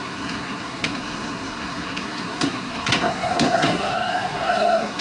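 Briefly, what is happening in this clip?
Automatic incubator's egg-turning rails sliding under the eggs.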